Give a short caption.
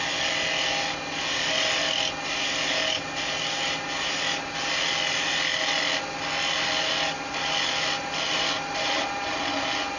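Wood lathe running with a steady motor whine while a tool is worked against the spinning bowl.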